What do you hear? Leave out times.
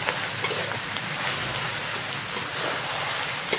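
Macaroni with egg and onion sizzling steadily in a hot wok, while a metal spatula stirs and tosses it, scraping and clicking against the pan many times.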